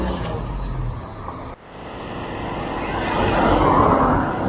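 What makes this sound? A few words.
car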